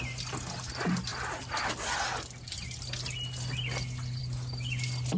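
Water pouring from a plastic watering can and splashing onto the rusty metal of a skid steer, rinsing off muriatic acid, over a low steady hum and a few short bird chirps. A dull thump near the end.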